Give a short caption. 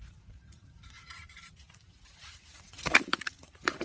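Scattered small clicks and handling noises on dry ground.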